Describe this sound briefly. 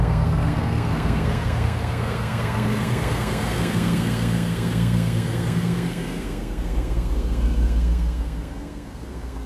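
Automatic car wash heard from inside the car: water spray hissing against the body and windows over a low machinery rumble.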